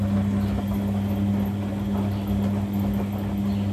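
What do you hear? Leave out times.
Front-loading washing machine on a slow wash tumble: the drum turns soapy white laundry through the water with a sloshing, flopping sound over a steady motor hum.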